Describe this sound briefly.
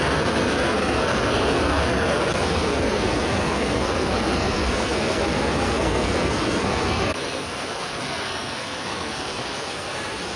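Rushing water of a mountain stream or waterfall, a steady full hiss heard across several clips cut together, each with a slightly different loudness and tone.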